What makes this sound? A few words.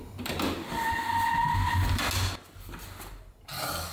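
cat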